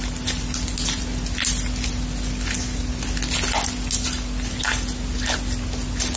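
Glossy slime being kneaded and stretched by hand, giving faint, irregular wet clicks and pops. The sharpest pop comes about one and a half seconds in.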